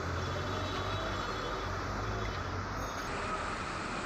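Traffic on a flooded street: a steady low engine hum from motor vehicles under an even rushing hiss of wheels moving through water.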